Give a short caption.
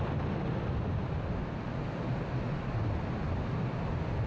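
A swollen mountain stream rushing over rocks.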